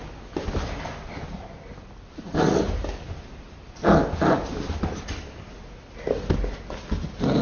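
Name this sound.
puppy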